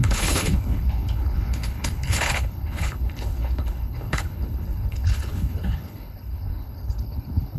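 Steel ramrod of a Model 1861 Springfield rifle musket clinking as it is drawn from the barrel after loading and slid back into its pipes, the loudest clink right at the start, followed by scattered light metallic clicks as the musket is handled and readied to fire.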